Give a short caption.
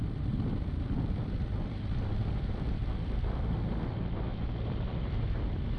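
Bajaj Chetak scooter's engine running steadily while riding, under heavy wind buffeting on the microphone.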